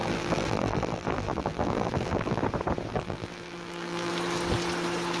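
Steady electric motor hum from the radiator cooling fan of a homemade water-cooled air conditioner, with water splashing from its outlet hose. An irregular crackle takes over between about a half and three and a half seconds in.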